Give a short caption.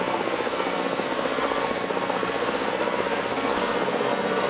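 Heavy diesel tractor engines running hard under load, a steady deep drone with a fast clatter.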